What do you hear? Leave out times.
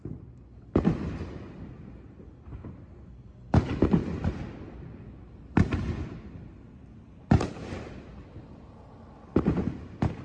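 Neighborhood fireworks.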